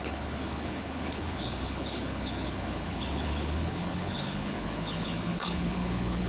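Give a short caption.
Metal spoon clinking against glass jars and an aluminium pot as cooked apples in syrup are spooned into canning jars, a few sharp separate clinks.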